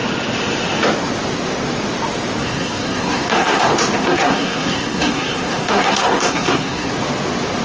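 Pioneer CT-M6R six-cassette changer's tape mechanism clicking as the deck switches into rewind: a single click, then two separate runs of rapid clicks and clatter, each about a second long.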